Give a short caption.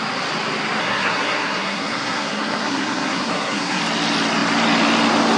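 Engine noise of something passing by.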